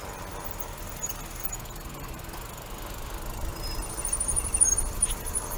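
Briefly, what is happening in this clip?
Electric bike riding along a paved path.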